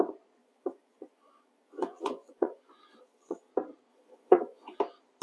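Gearbox housing of a DeWalt 735X thickness planer clunking against the machine's frame as it is wiggled back and forth by hand to work it loose. About a dozen short, irregular knocks.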